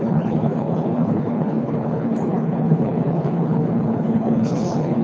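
Steady road traffic noise with a low hum underneath. Small birds call over it: a short high chirp a little over two seconds in and a quick high trill of several notes near five seconds.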